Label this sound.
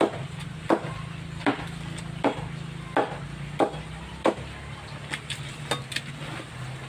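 chopping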